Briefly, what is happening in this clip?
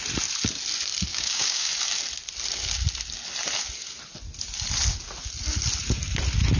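Dry grass and dead weed stalks crackling and tearing as they are pulled up and gathered by hand, in irregular rustling bursts.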